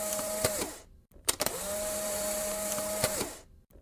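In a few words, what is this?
electric motor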